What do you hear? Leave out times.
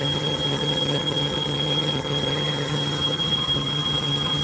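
New Ruud 80-percent gas furnace running steadily, its burners firing and blower on, under a continuous high-pitched alarm tone. The tone is a smoke alarm, set off by the factory oil burning off the new furnace on its first firing.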